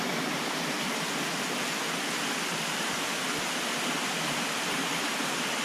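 Waterfall and stream water rushing, a steady, even hiss that starts abruptly.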